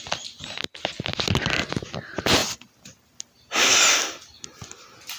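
A dog chewing and mouthing a plush toy, with a run of small clicks and crunches, then a short, noisy huff of breath about three and a half seconds in.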